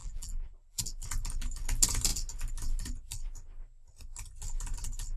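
Typing on a computer keyboard: irregular runs of quick key clicks with short pauses, over a low steady hum.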